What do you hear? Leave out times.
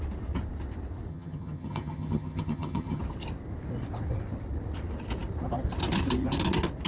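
Scattered small clicks, taps and scrapes of a screwdriver working on a plastic wall outlet being screwed into its box, over a low steady hum.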